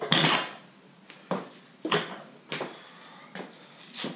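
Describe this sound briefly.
A loaded barbell with bumper plates being handled on the floor: a string of sharp metal clinks and knocks, about eight in all.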